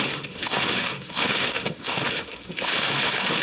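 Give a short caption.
Single-cylinder assembly of a homemade air engine, its crank, piston and rotary slider valve being turned over, making a rapid clattering of small metal parts.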